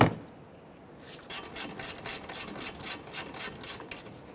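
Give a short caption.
Hand ratchet wrench clicking in two quick runs as the brake caliper bracket bolts are snugged down.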